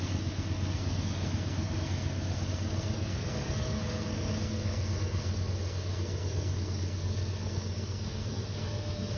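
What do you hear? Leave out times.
CSX freight train with GE diesel locomotives, among them an AC6000CW, running slowly as it approaches and passes: a steady deep engine rumble throughout.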